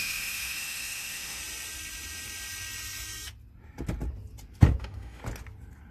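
Small cordless electric screwdriver running steadily for about three and a half seconds as it backs out a screw, then cutting off suddenly. A few light clicks and knocks follow.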